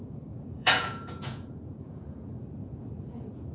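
A loaded barbell set down onto the steel rack's hooks: one loud metallic clank a little over half a second in, quickly followed by two lighter clinks with a brief ring.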